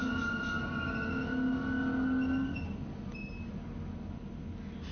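Metronom double-deck regional train braking into a station, heard from inside the coach: a steady whine of several tones over the running rumble stops about three seconds in, leaving a quieter rumble as the train rolls to a halt.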